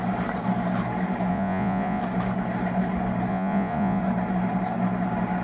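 A steady low machine hum, with a few faint light clicks of small items being handled in a plastic organizer box.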